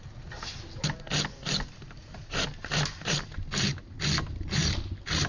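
Radish being shredded on a hand grater: a run of rasping strokes, about two a second, beginning about half a second in.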